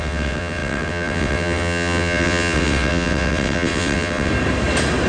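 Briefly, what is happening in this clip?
Freight train passing a grade crossing.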